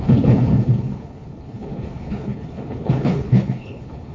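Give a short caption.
Kawasaki Heavy Industries C151 metro train (GTO-VVVF variant) running at speed, heard from inside a motor car.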